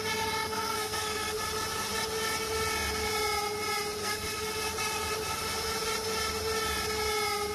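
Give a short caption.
CNC router spindle whining steadily as its small carving bit cuts a relief pattern into wood. The pitch wavers slightly up and down.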